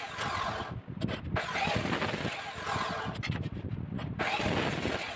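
Abrasive cut-off chop saw grinding through square steel tubing, a loud harsh grinding in three stretches with short breaks between cuts.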